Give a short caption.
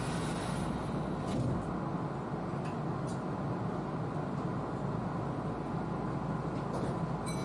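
Kintetsu Series 21 electric train standing at a platform with a steady hum, a few short clicks and beeps, and several brief hisses.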